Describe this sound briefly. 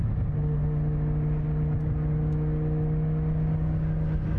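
BMW E60 M5's 5.0-litre V10 with an Eisenmann aftermarket exhaust cruising at steady low revs, a constant drone heard from inside the cabin.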